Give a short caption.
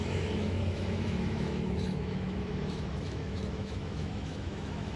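Steady low engine rumble of motor vehicles running.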